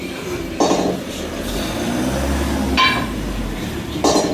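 Two 8 kg kettlebells knocking together with short metallic clinks that ring briefly, four times, as they are swung and snatched overhead.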